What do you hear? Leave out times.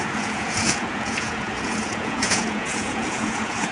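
Thin plastic carry bag rustling and crinkling as a hand moves okra about inside it, with a few sharper crackles, over a steady background hiss.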